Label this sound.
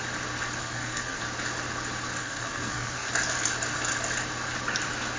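background noise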